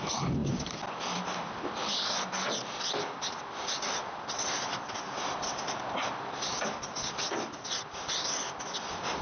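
Aerosol spray-paint can spraying in several short hissing bursts, with scattered clicks and knocks in between.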